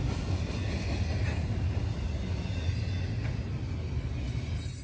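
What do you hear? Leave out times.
Double-stack intermodal train's well cars rolling past close by: a loud, steady rumble of steel wheels on the rails, with a faint high wheel squeal over it.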